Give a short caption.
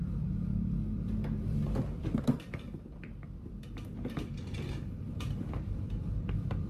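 Sneaker soles tapping and scuffing on a tile floor in scattered clicks and knocks, over a steady low hum.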